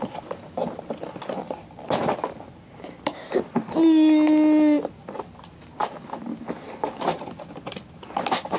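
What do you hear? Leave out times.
A cardboard LEGO Hero Factory set box handled and pried at, giving many small clicks, crinkles and scrapes as its tape seal holds.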